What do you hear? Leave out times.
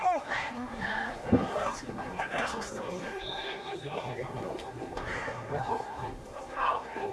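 Spectators at a football game chattering and shouting.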